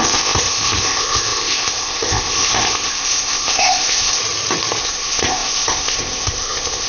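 Chopped onions and whole spices sizzling in hot mustard oil in a pressure cooker, being fried, while a metal ladle stirs them with scattered clicks and scrapes against the pot.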